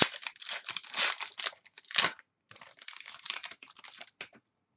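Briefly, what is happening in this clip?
Trading-card packaging being torn open and crinkled by hand, with the cards handled, in irregular spells of tearing and rustling broken by short pauses.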